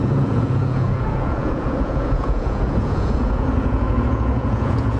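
Royal Enfield Thunderbird 350's single-cylinder engine running steadily as the motorcycle is ridden, heard close up from the rider's seat.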